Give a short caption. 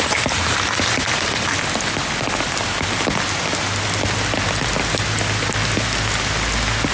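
Steady rain falling in a forest: an even hiss with many single drops ticking sharply close by.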